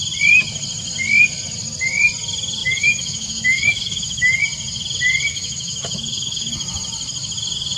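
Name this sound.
cuckoo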